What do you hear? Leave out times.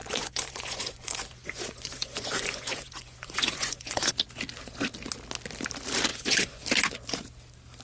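Hands working slime: irregular sticky crackling and popping.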